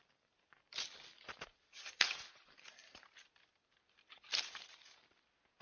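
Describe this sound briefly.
Dry dead branches of a conifer snapping as they are broken off the trunk by hand: a series of sharp cracks with rustling twigs between them.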